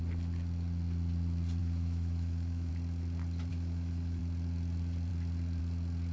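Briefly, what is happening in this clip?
Steady low propeller hum of a turboprop airliner in flight, heard inside the cabin from a window seat beside the engine.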